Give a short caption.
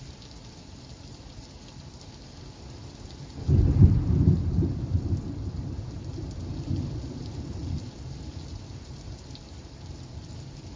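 Heavy rain falling steadily in a thunderstorm.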